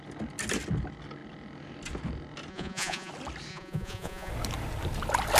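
Water splashing and lapping at the side of a small fishing boat while a fish is landed, with a few light knocks. About three and a half seconds in, a steadier rushing noise of water and wind on the microphone rises, loudest near the end.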